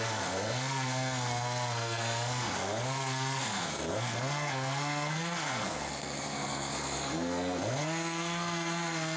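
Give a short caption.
Echo CS-590 Timberwolf two-stroke chainsaw cutting into a big log, its engine pitch dipping and recovering several times as the chain bites into the wood.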